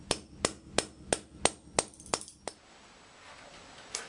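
Claw hammer driving a resilient ceiling mount up into a pre-drilled hole in a concrete slab: sharp, even strikes about three a second, then a few lighter, quicker taps that stop under three seconds in.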